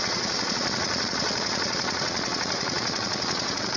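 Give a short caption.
Multicrop thresher driven by a 5 HP diesel engine, running steadily with a rapid knocking beat and a steady high hiss over it as crop is fed through.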